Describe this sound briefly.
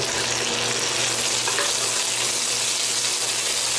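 Pork chops and chopped garlic sizzling steadily in hot fat in a frying pan, with scattered light clicks of a metal spoon against the pan.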